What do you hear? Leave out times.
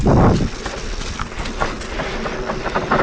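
Mountain bike descending a rough dirt forest trail: tyres rolling over loose ground and the bike clattering and rattling in quick irregular clicks.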